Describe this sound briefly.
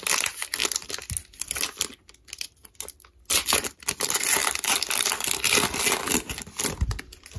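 Foil wrapper of a Metal Universe hockey card pack being torn open and crinkled in handfuls of crackling.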